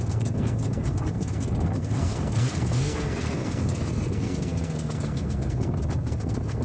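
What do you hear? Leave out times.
1998 Yamaha V-Max XT500 snowmobile's two-stroke engine running steadily just after a cold start.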